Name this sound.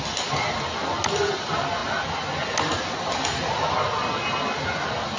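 computer mouse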